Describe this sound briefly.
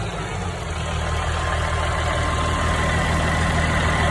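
Caterpillar 3406B inline-six diesel running steadily with a high whine, on a test run just after its fuel screws were adjusted.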